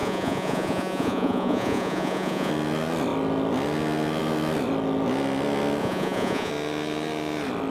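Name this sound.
power tool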